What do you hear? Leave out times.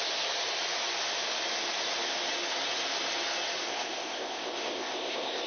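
O-gauge model trains running on three-rail track: a steady rolling rattle of metal wheels on the rails, with the hum of the locomotive motors.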